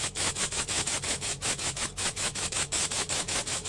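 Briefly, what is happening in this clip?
Electric disc sander running.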